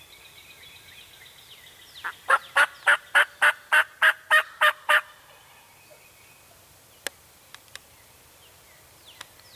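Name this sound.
turkey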